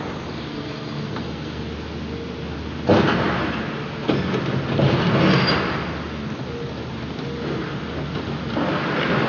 At a stone quarry. The sound of walking closer through steep grass and then the sound of a excavator moving stones in the valley like pot hole.
international sound scapes - topographic field recordings and social ambiences